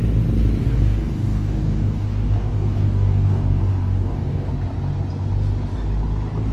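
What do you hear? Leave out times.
Steady low rumble of road traffic and idling vehicle engines.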